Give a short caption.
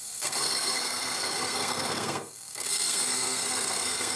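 Turning gouge cutting into a spalted maple and mahogany bowl blank spinning on a lathe, hollowing out the inside of the bowl.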